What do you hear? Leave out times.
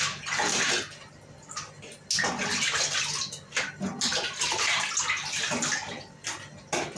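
Water sloshing and splashing in a plastic bowl as thin yufka pastry sheets are dipped in it to wet them and lifted out, in irregular bursts with pauses between.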